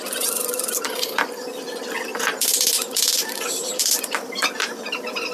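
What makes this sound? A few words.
hand tools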